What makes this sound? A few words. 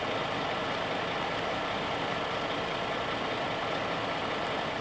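fire truck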